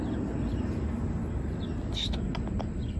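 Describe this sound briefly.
Outdoor ambience through an open door.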